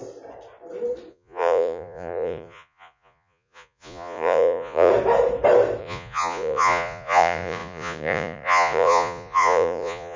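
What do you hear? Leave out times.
Dogs in a shelter kennel barking repeatedly.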